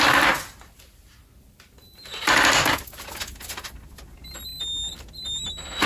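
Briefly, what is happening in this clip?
Cordless drill pressed hard down into a wooden loom frame, running in three short bursts. The last burst is longer, and the motor's pitch climbs through it. The drill is going in with difficulty and needs the user's full body weight on it.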